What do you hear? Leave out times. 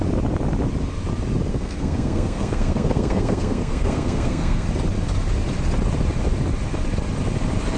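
Steady low rumble of wind buffeting the microphone as it travels forward along a road.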